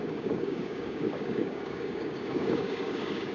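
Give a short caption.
Diesel-hauled container freight train passing close by.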